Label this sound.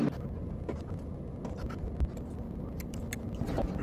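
hand tools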